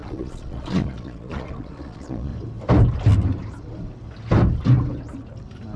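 Water sloshing and slapping against a small boat's hull in irregular surges, about one a second, the loudest around the middle.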